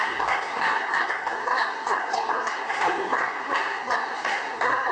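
A small group of people clapping their hands, with irregular claps several times a second.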